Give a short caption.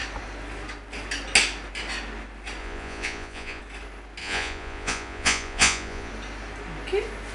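Kitchen knife chopping fresh parsley on a chopping board: irregular sharp knocks of the blade hitting the board.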